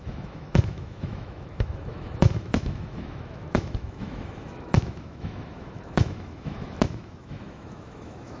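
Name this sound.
fireworks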